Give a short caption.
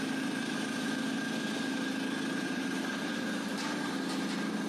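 BharatBenz 1215 truck's four-cylinder diesel engine idling steadily.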